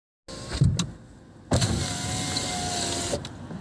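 A loud thump and a click, then a steady whine with a thin, nearly level tone lasting about a second and a half, like a small electric motor.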